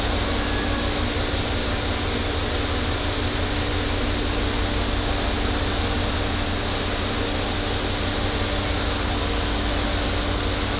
水頭碼頭, Jincheng Township - In the cabin
walking In the cabin